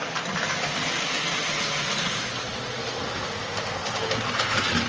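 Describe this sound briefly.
Hornby Class A4 OO-gauge model locomotive with tender drive running round a model railway layout, its motor humming and the wheels running on the rails.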